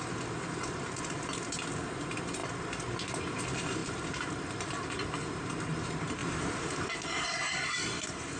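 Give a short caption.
Egg omelette sizzling in a nonstick frying pan, with a metal spatula scraping and tapping against the pan at irregular moments as the omelette is folded and turned.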